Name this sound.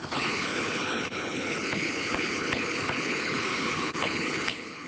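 welding torch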